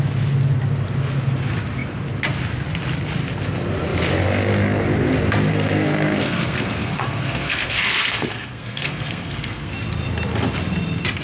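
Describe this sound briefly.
Rubbish and debris, including glass, being scooped and dropped into a plastic drum: clattering, clinking and scraping, with a few louder crashes.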